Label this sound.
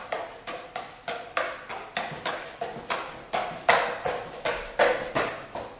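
juggling clubs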